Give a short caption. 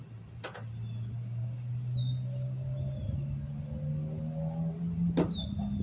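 Small songbirds chirping.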